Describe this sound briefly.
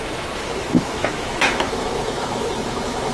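Water running and trickling steadily through a recirculating aquaculture system into rows of fish vats.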